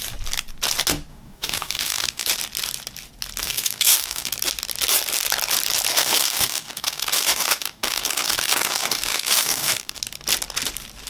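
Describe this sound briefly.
Thin plastic packaging being crinkled and pulled apart by hands, in long uneven bursts of rustling with short pauses, as a folded T-shirt is unwrapped from its plastic bag.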